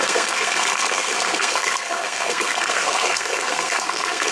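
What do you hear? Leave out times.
Heavy rain falling steadily on a flooded field, an even, unbroken hiss.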